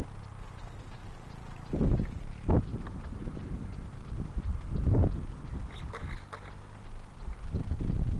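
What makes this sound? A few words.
wind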